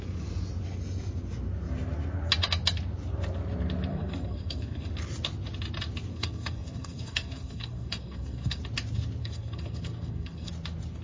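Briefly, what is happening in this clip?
Hand work under a scooter engine during an oil change: scattered small clicks and scrapes as the drain plug, filter screen cap and oil drain pan are handled, with a few sharper clicks.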